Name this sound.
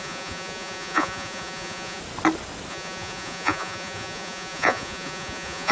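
ice strike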